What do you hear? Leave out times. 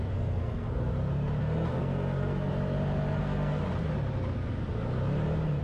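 Can-Am Maverick X3 side-by-side's turbocharged three-cylinder engine running steadily along a dirt trail, heard from the cab. Its pitch drops and climbs again a few times as the throttle is eased off and reopened.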